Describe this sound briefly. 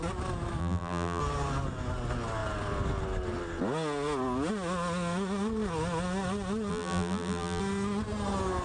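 Yamaha YZ125 two-stroke motocross bike engine heard from on board, revving hard up and down through the gears. Its pitch keeps climbing and falling as the throttle opens and shuts.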